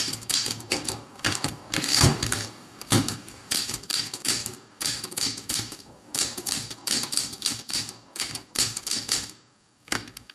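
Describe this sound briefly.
Manual typewriter typing.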